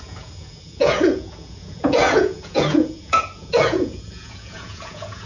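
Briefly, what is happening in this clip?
A person coughing.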